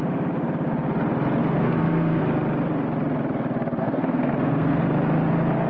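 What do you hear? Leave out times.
Honda CB400SS's air-cooled single-cylinder engine running steadily at low revs.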